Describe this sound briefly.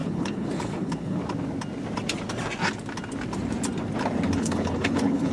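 Car turn-signal indicator ticking at an even rate over engine and road noise heard inside the cabin.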